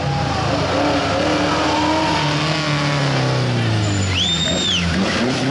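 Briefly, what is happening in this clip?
Rally car engine at high revs, its pitch rising and falling as the driver accelerates and lifts off through a corner.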